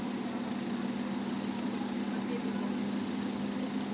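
Steady, even machine hum, like an idling engine, with no change in pitch or level.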